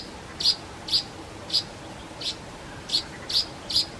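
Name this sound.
mousebird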